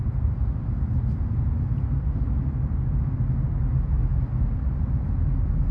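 Steady low rumble of outdoor background noise with no distinct events standing out.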